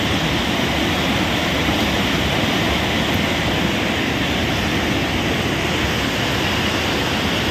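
Steady rushing noise of the Teesta River, running high and fast after monsoon rain.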